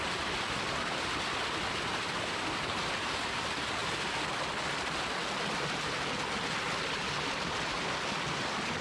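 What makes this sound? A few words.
stream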